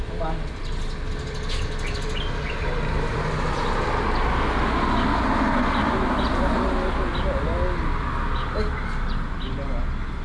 安朔門市, Senyong, Daren Township - outside the convenience store
Night outside the convenience store, Birds sound, Traffic sound
Taitung County, Taiwan, 28 March 2018, 07:39